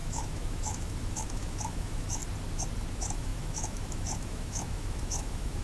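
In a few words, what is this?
scissors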